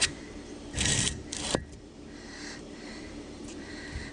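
A metal wire grill grate scraping and rattling twice in quick succession about a second in, as it is set down on concrete blocks. A steady low hum runs underneath.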